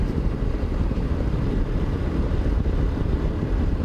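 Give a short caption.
Motorcycle on the move, heard from the rider's own microphone: a steady low rumble of engine, wind and road noise.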